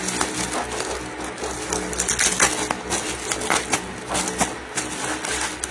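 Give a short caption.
Plastic bubble wrap crinkling and crackling as gloved hands handle and unwrap it, with irregular sharp clicks scattered throughout.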